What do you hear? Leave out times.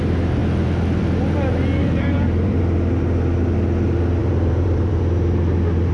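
Propeller engine of a small high-wing plane droning steadily, heard inside the cabin. Faint voices can be heard now and then beneath the drone.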